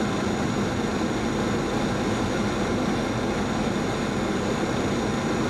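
Boeing 737-700 flight-deck noise on final approach: a loud, steady rush of airflow and engine sound, with faint high steady tones.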